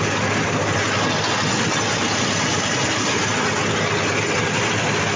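Tractor engine running steadily under load as it pulls a mulcher, with the even rush of the mulcher's rotor chopping straw.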